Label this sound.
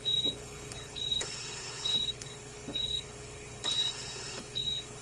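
heart monitor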